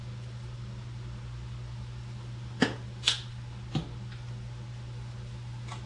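Two sharp clicks and then a click with a low knock, about two and a half to three and a half seconds in, from spice jars being handled: plastic caps snapped shut and a jar set down. A faint click follows near the end, over a steady low hum.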